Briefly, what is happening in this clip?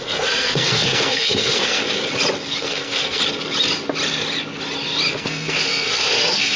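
R/C monster truck driving hard over a dirt track: a high-pitched whine from its motor and drivetrain surging and easing with the throttle. Tyres scrabble on the dirt, with occasional knocks as it bounces.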